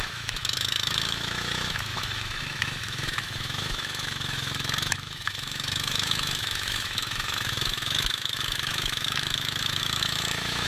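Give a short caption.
Racing ride-on lawn mower's petrol engine running hard at full throttle, heard from on board.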